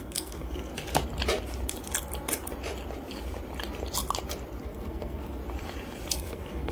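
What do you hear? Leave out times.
Mouth sounds of someone chewing peeled hard-boiled chicken egg.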